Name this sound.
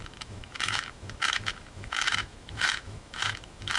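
twisty puzzle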